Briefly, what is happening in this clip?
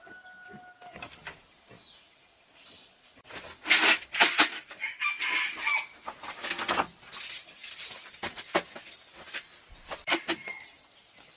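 Farmyard chickens calling, with a rooster crowing.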